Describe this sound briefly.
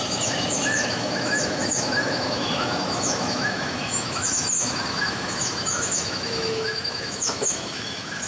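Several wild birds calling among trees: a constant stream of quick, high chirps over a steady thin high tone.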